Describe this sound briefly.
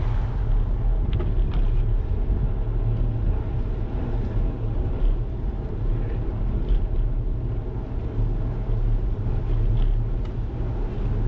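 Steady low wind noise on the microphone of a GoPro carried on a moving bicycle, with bicycle tyres running on asphalt and a few short clicks and rattles from the bike.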